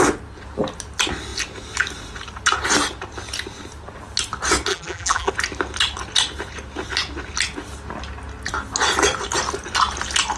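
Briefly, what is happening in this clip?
Close-miked eating: noodles and braised abalone in a thick sauce slurped and chewed wetly, with chopsticks clicking against the plate. The slurps come as several longer wet bursts.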